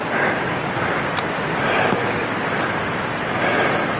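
Steady wind rushing over the microphone, starting suddenly, with two faint clicks in the middle.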